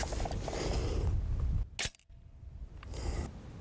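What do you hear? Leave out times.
Sharp metallic clicks and clacks of a Cobray Terminator 12-gauge shotgun being handled and worked between shots, over a low wind rumble.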